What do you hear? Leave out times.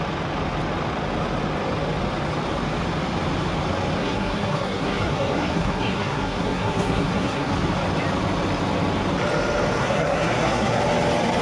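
Emergency vehicles' engines running at idle.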